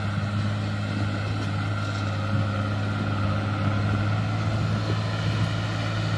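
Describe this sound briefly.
John Deere 3350 tractor's six-cylinder diesel engine running steadily under load while pulling a disc harrow through tilled soil.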